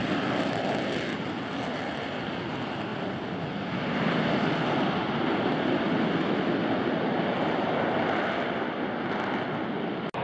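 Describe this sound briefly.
F-35B Lightning II hovering in short-takeoff/vertical-landing mode.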